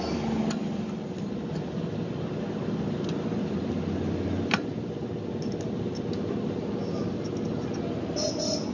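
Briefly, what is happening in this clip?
A steady low rumble and hum with a few light metallic clicks and taps as a moped's cast cylinder barrel is worked by hand down over the piston and studs.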